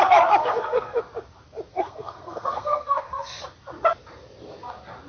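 High-pitched human shrieks or squeals with rapidly wavering pitch, loudest in the first second, then shorter choppy outbursts about two to three seconds in and a couple of sharp knocks near four seconds.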